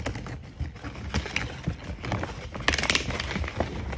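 Woven plastic rice sack rustling and crackling as it is folded and creased by hand, with a louder burst of crinkling about three seconds in.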